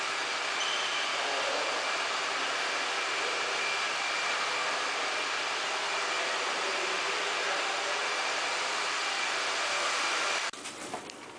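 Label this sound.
machine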